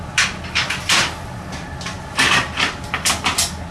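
Metal legs and frame of a folding ironing board clanking and clicking as they are pushed, folded and the board is lifted, in a string of irregular knocks.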